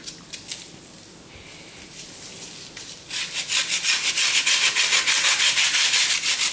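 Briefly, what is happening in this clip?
Lemon zest being scraped off metal graters over a stainless steel mixing bowl.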